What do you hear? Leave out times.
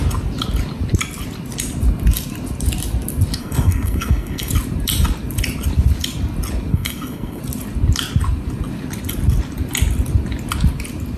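Chewing and eating close to the microphone: an uneven run of short sharp clicks and mouth sounds over a low rumble.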